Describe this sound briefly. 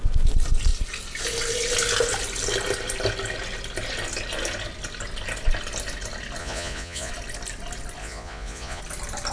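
A click and a couple of knocks.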